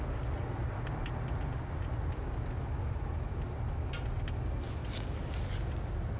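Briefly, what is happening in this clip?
Steady low outdoor rumble and hiss, with a few faint high ticks scattered through it.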